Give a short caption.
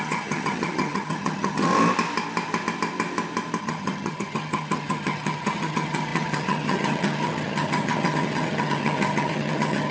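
Vespa 150GS's single-cylinder two-stroke engine idling with a steady, even pulse.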